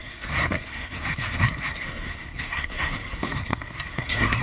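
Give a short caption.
Water splashing and sloshing around a drift boat on a river, in uneven swells.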